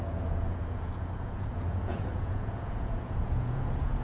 Boulder, CO, USA - Gas Station